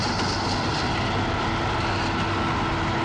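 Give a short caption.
Shantui SD16E crawler bulldozer's diesel engine running steadily and loudly under load as it pushes soil with its blade.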